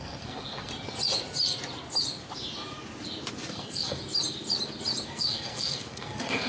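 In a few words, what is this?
bird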